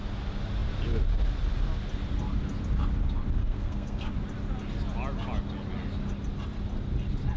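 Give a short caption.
Cars idling in the street with a steady engine hum over a heavy low rumble, with people talking around them.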